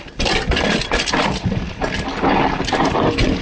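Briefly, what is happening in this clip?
Hardtail mountain bike rattling and clattering down a rough, rocky dirt trail: a continuous run of knocks and rattles from the bike over the ground, rising and falling in loudness as the terrain changes.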